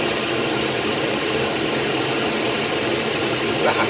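Steady fan hum and hiss.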